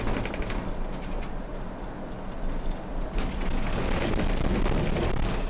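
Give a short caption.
Solaris city bus on the move, heard from the driver's cab: steady engine and road noise with two bursts of rattling and knocking.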